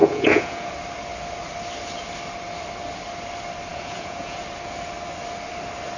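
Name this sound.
room tone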